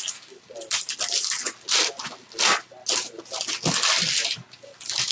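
Packaging of sports-card boxes being torn and crinkled open, in a run of short, irregular bursts.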